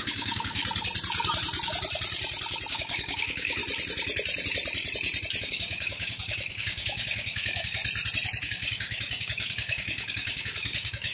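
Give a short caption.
Old stationary diesel engine running steadily, chugging at an even rate as it belt-drives a tube-well water pump. Water gushes from the pump's outlet pipe and splashes into a tank.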